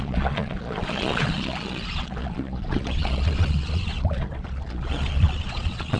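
Sea water sloshing and lapping against the hull of a drifting ski boat, with wind buffeting the microphone.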